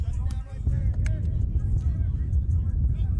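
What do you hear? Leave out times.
Background voices of coaches and children talking and calling out, over a heavy, steady low rumble.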